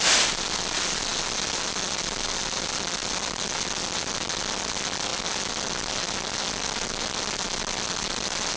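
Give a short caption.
Steady rushing hiss of airflow and electric ducted-fan noise picked up by the onboard camera of a Freewing F-5 RC jet in flight.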